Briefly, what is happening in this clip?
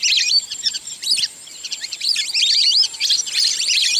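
Wild ducks calling, played as a hunting lure.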